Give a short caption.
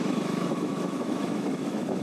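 KTM RC 125's single-cylinder four-stroke engine running steadily under way, heard from on the moving motorcycle.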